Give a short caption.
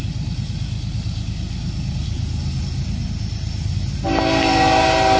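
Ferromex diesel freight locomotive approaching, its low engine rumble growing louder.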